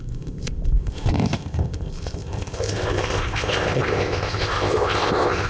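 Water splashing and sloshing near a kayak, with light clicking from a spinning fishing reel being handled, and a single knock about a second in.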